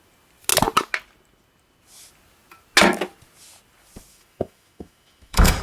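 Foley sounds: a quick rattle of clicks about a second in, then a loud sharp thunk. After that come three footsteps and a door shutting with a heavy low thud near the end.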